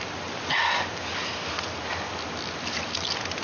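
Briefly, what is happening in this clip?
Fishing line being pulled up hand over hand through a hole in the ice: scattered light clicks and rustles.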